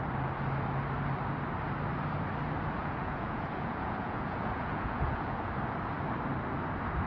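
Falcon 9 rocket's engines heard from afar during ascent: a steady, even roar with no change in level.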